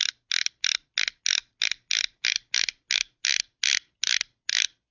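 A steady series of short, sharp mechanical clicks, about three a second, evenly spaced and spaced slightly wider near the end.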